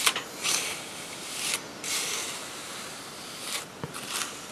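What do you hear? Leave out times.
Plastic palette knife spreading gritty baking-soda texture paste across a plastic stencil on cardstock: a series of faint, irregular scraping strokes.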